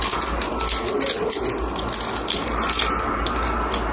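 Plastic packaging crinkling and crackling as it is handled, in a quick run of small crackles that thins out about three and a half seconds in.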